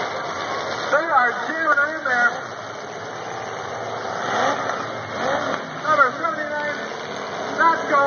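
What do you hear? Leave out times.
Demolition derby cars' engines running and revving together as a dense, continuous din.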